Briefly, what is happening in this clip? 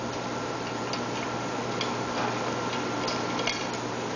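Scattered light metallic clicks and clinks from hand work on a generator engine's end housing and its bolts.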